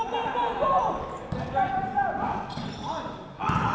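A basketball bouncing on a hardwood sports-hall floor during play, with people's voices calling across the hall.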